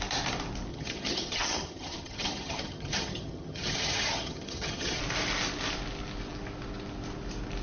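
Plastic wrapping crinkling and rustling in irregular bursts as it is pulled off a slit lamp's head. The loudest sharp crackle comes about one and a half seconds in, and the rustling fades toward the end.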